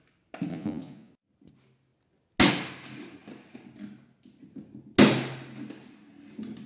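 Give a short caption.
A corded electric nail gun firing into a plywood panel.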